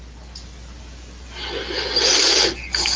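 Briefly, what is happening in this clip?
A single click.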